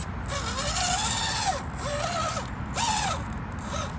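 Furitek Micro Komodo brushless motor and gear drivetrain of an Axial SCX24 RC rock crawler whining in short throttle pulses while it crawls over rocks. The pitch rises and falls about four times.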